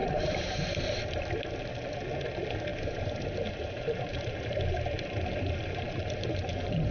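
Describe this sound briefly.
Scuba diver's exhaled bubbles gurgling up from the regulator, heard underwater, in two louder bursts.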